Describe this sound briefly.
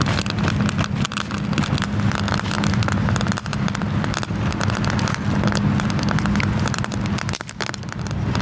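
Small twig fire crackling inside a stainless steel folding wood stove, a dense run of quick sharp cracks and pops, with sticks being laid on.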